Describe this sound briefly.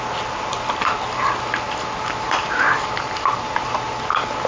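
Akita dog gnawing a small, worn-down hoof chew: irregular crunching with sharp, separate cracks of teeth on hard hoof, a handful of them louder than the rest.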